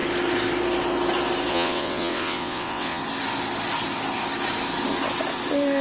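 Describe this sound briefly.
Water hissing steadily from a garden-hose spray nozzle onto a running Carrier central air-conditioner's outdoor condenser coil, cooling the coil; the unit's steady hum runs beneath the spray.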